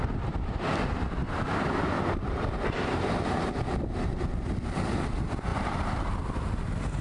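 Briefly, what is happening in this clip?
Heavy diesel truck passing close by.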